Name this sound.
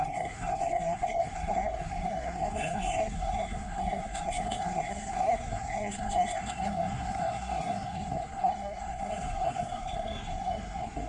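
siren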